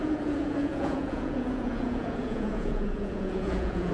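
Metro train pulling in alongside the platform, its motors whining in a steadily falling pitch as it slows. A low rumble of wheels on rail grows stronger near the end.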